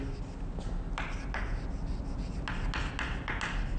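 Chalk writing on a blackboard: a string of short, irregular scratches and taps as the letters are written stroke by stroke, coming more quickly in the second half.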